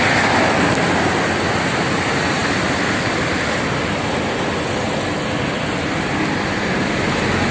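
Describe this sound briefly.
City road traffic: buses, cars and auto-rickshaws running past with engine and tyre noise.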